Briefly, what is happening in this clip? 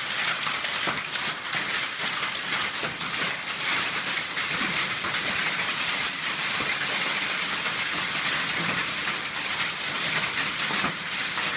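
Hail and heavy rain pelting down: a dense, steady hiss full of small, sharp clicking impacts.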